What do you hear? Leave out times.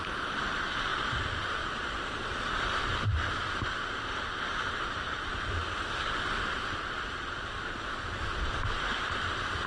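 Whitewater rushing steadily around a kayak running a rapid on a mountain river, with occasional short thumps.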